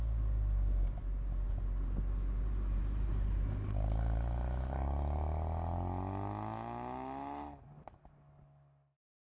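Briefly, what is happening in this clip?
Ford Focus RS's 2.3-litre turbocharged four-cylinder exhaust, heard close to the tailpipes while driving, its note rising under acceleration and dropping off between gears again and again, with a few sharp cracks.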